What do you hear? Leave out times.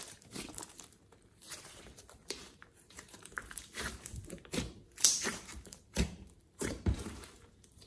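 Orange glossy slime with clay mixed in, squeezed, folded and pressed by hand, giving wet squishing and crackling sounds. They come in irregular bursts with short pauses between.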